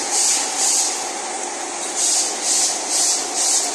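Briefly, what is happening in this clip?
Automatic facial tissue line and case-packing machinery running.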